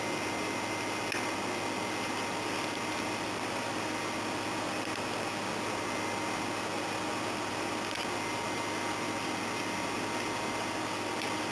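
Steady hiss of a camera's recording self-noise with a faint steady whistle in it, starting abruptly just after the beginning, broken by a few sharp clicks, the loudest about a second in. This is the poor sound quality and whistling noise that the recording could not get rid of.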